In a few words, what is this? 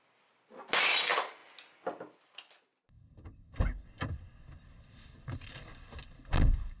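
glass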